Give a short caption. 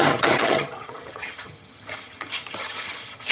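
Metal lathe running down after being switched off.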